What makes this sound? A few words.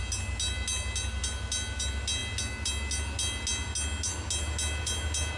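railway bell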